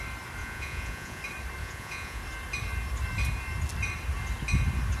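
Railroad grade-crossing warning bell ringing steadily, about one and a half strikes a second, as a train approaches. A low rumble builds near the end.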